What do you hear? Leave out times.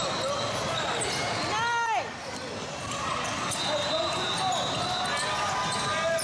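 Live youth basketball game on a hardwood gym court: a ball bouncing on the floor, sneakers squeaking in short chirps, and the voices of players and spectators, all echoing in a large hall.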